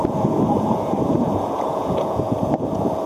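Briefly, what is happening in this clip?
Sea water sloshing and gurgling around a camera held at the surface in the surf.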